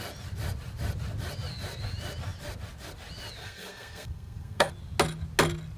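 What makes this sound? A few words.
woodworking tools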